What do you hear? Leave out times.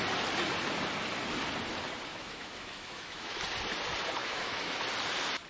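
Steady rushing of sea surf washing against jetty rocks.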